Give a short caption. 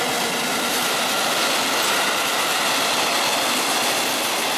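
Freight wagons rolling steadily past at speed, wheels clattering over rail joints, with some drawn-out wheel squeal.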